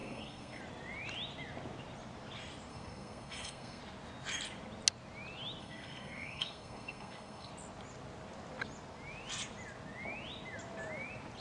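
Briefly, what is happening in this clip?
Wild songbirds calling outdoors: many short, rising chirps and some higher whistled notes, coming in loose groups.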